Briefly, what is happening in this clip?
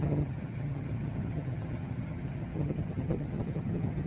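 Tender boat under way: a steady low engine rumble, with wind buffeting the microphone and water rushing and splashing along the hull in irregular gusts.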